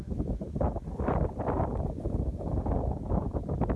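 Wind buffeting the microphone: a loud, gusty rumble that surges about a second in and stays rough and uneven.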